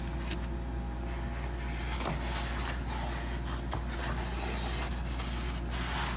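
Cardboard egg cartons being handled: pulp card rubbing and scraping as one carton is closed and another is opened, with two light taps about one and a half and three and a half seconds in.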